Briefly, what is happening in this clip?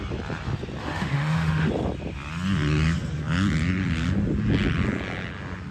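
Motocross dirt bike engines revving up and down as the bikes race round the track, their pitch rising and falling over and over.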